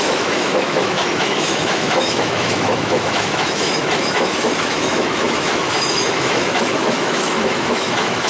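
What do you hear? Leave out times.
Diesel-hauled intercity passenger train passing close by, its wheels clattering over rail joints.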